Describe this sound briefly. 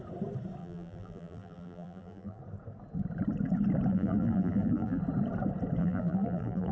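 Scuba regulator breathing heard underwater.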